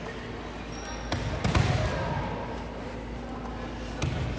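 A volleyball being struck during a rally: four sharp slaps of hand on ball, two about one and a half seconds in and two near the end, over voices from players and spectators in the hall.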